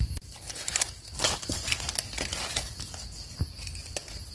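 Dry leaf litter rustling and crackling under hands digging out and handling a wild mushroom, with irregular small crackles and clicks as a small knife trims its stem.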